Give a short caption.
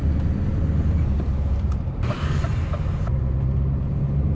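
Scania S650's V8 diesel engine running under load in the cab as the truck gathers speed. The low engine note holds steady, with short dips and shifts in level a few times that fit gear changes.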